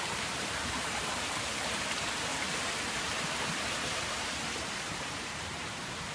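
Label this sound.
water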